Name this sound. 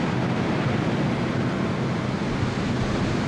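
ocean surf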